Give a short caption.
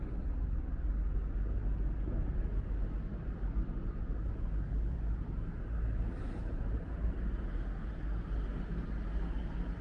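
City street traffic passing steadily along a busy road.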